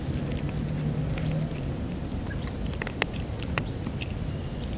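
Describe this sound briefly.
A cat crunching dry kibble: scattered sharp crunches over steady low background noise.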